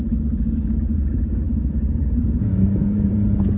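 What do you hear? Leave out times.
The outboard motor of a 1994 Nitro bass boat running with the boat under way, water rushing along the hull.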